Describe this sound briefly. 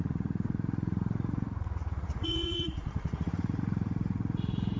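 Royal Enfield Classic 350's single-cylinder engine running under way.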